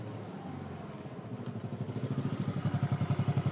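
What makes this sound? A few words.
motorcycle engine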